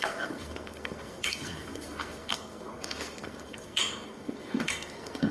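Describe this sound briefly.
Close-up mouth sounds of eating braised pig feet: chewing and lip smacks, an irregular run of short sharp clicks with pauses between.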